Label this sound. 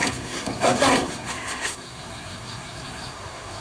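molding flask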